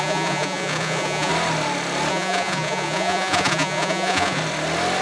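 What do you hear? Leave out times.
TaoTao scooter engine running steadily.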